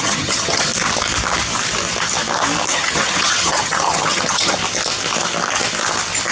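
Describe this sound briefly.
People's voices talking in the background over a continuous outdoor hubbub.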